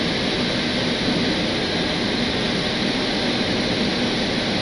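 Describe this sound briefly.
Steady cockpit noise of an Embraer E-190 in flight on approach: even rushing airflow and jet-engine noise with a faint low hum, unchanging throughout.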